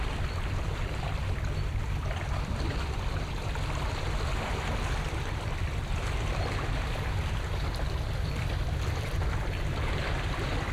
seaside sounds by the abandoned sanatorium, Heybeliada
ambiance at the seaside by an abandoned sanatorium